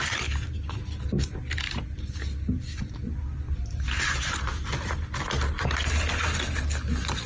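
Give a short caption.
Phone packaging being handled: cardboard inserts, a plastic-wrapped cable and the phone's protective wrap rustle and crinkle in irregular bursts.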